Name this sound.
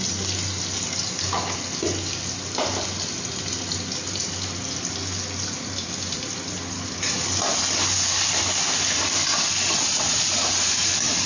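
frying food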